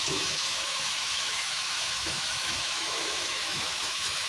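Cubed tinda with onion, tomato and spices sizzling in an aluminium pot over a low-medium gas flame: a faint, steady sizzle as the gourd cooks in its own released water, without added water.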